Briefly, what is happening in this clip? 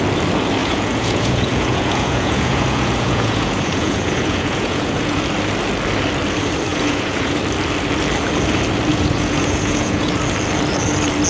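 Bicycle riding along.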